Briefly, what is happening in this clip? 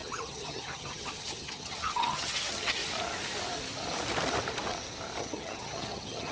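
Forest ambience: a steady high hum of insects.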